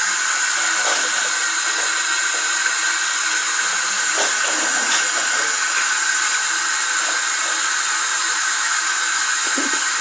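A steady, even hiss with a faint whine in it, and faint voices in the background.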